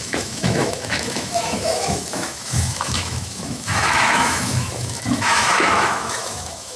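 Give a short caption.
Chicken and vegetable skewers sizzling over hot charcoal on a skewer grill.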